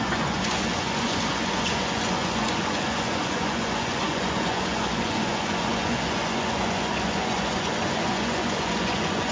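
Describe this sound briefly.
Soy milk pouring in a steady stream from a metal spout into a large aluminium pot, over a steady machine hum.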